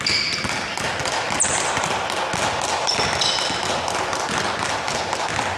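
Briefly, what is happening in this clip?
Basketballs bouncing repeatedly on a gym floor during drills, with short high squeaks scattered between the bounces.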